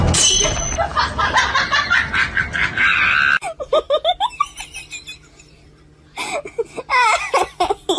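Human laughter in quick repeated bursts, following a noisy stretch that cuts off abruptly about three and a half seconds in.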